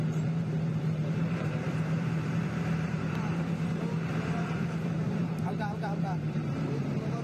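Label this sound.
bus horn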